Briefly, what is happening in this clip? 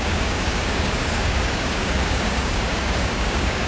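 Waterfall: a steady, even rush of falling water with a deep low rumble under it.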